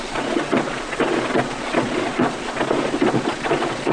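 Irregular light knocks and taps, about two or three a second, on a boat under sail.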